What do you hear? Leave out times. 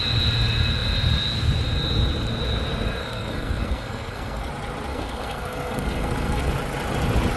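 DAF XF 480 tractor unit's diesel engine idling steadily.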